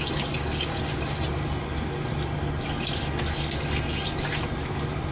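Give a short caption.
Water running from a bathroom sink tap, with small splashes as the face is rinsed.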